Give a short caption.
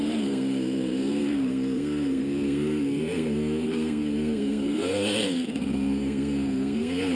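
Sherco enduro motorcycle engine running hard on a trail ride, its pitch rising and falling constantly as the throttle opens and closes.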